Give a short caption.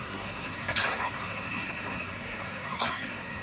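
JCB 3DX backhoe loader's diesel engine running steadily.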